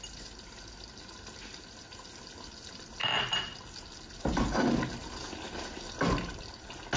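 Stainless steel cooking pot being handled on the stove: a run of sharp metal clanks and knocks starting about three seconds in, four in all, the first with a brief ring.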